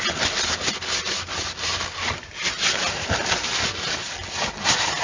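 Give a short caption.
Paper towel crinkling and rubbing in irregular scrubbing strokes as the steel spindle of a Record CL4 lathe is wiped clean.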